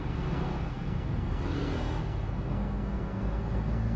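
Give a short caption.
City street traffic: cars and motorcycles running past in a steady rumble.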